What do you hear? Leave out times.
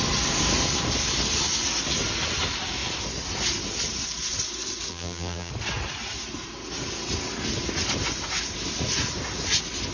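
Compressed air hissing from a hand-held blow gun in long and short blasts, blowing chaff and dust off a MacDon draper header's belts and reel during post-harvest cleanup. A steady low rumble runs underneath.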